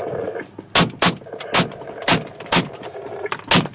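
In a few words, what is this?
handgun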